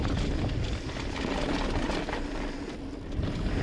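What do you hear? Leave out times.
YT mountain bike running fast down a dirt trail: tyres rolling over dirt and wind buffeting the microphone, with a steady hum underneath.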